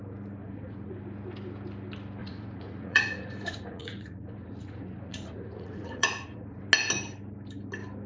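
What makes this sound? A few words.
cutlery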